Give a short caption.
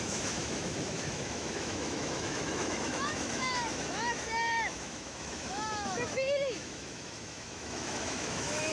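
Long CSX freight train passing close by: a steady rumble of wheels on rail with clickety-clack over the joints. Many short squeals rise and fall in pitch throughout.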